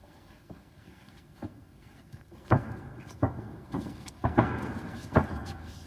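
A run of about seven sharp smacks and thuds, starting about two and a half seconds in after a quiet start: strikes and body impacts as two wrestlers grapple in a clinch against the ring ropes.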